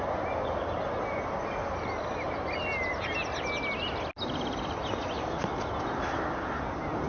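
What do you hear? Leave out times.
Wild birds chirping and trilling over a steady outdoor hiss.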